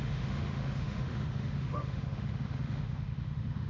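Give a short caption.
ATV engine running steadily as the four-wheeler pulls out of a mud rut and drives off along a muddy trail.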